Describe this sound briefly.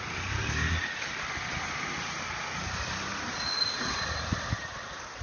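Street traffic heard from a moving bicycle.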